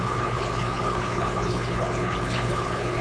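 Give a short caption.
Water running steadily through PVC aquarium siphon drain plumbing over a constant electrical hum of fish-room equipment, with a few faint clicks.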